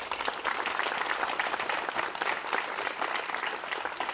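A small crowd applauding, a dense run of hand claps.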